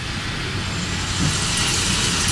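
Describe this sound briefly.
WFL M60 Millturn CNC machine cutting a rotating shaft under flood coolant: a steady hiss of coolant spray and cutting noise over a low machine hum.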